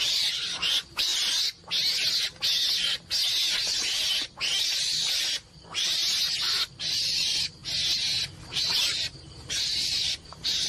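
Mongoose (garangan) calls played as a hunting lure: a long, irregular string of harsh, hissing screeches, each lasting under about a second, broken by short gaps.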